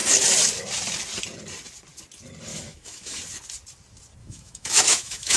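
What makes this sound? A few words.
snow shovel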